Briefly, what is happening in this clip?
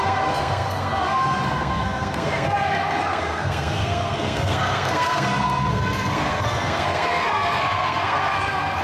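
Live basketball game sound: a ball being dribbled and bounced on a hardwood court, under a steady mix of players' and onlookers' voices. The background shifts abruptly several times as clips change.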